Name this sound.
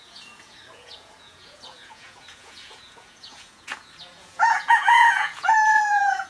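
rooster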